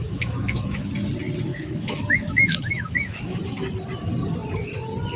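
Small songbirds chirping: scattered single chirps, with a quick run of about five short arched chirps about two and a half seconds in.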